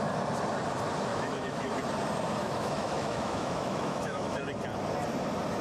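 Jet engines of a taxiing Embraer E-Jet airliner running steadily at low thrust, a constant even noise with no rise or fall.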